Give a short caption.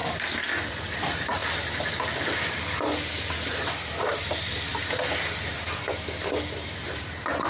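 Chicken pieces frying in oil with ground onion and ginger in a nonstick pot, sizzling steadily.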